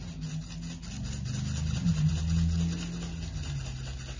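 Dry seasoning rattling out of a plastic shaker bottle onto raw steak, under a low steady hum that swells about two seconds in.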